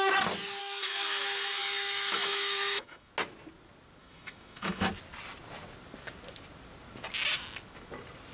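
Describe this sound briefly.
Ryobi rotary cutter running with a steady high-pitched whine as its bit cuts a round hole through a plastic trash-bin lid.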